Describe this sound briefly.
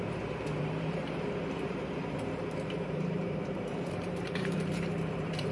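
Egg frying in hot oil in a steel wok, a continuous sizzle.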